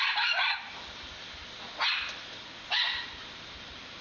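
A dog barking: a quick run of about three barks, then two single barks about a second apart.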